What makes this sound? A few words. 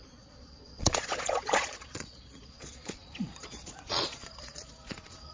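water splash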